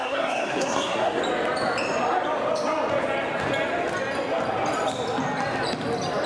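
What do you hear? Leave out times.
Basketball bouncing on a hardwood gym floor during play, heard amid the talk and calls of players and spectators, echoing in a large gym.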